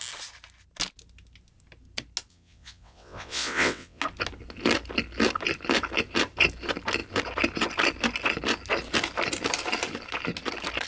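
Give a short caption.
Plastic wrapper of a convenience-store gimbap roll crinkling and tearing as it is unwrapped.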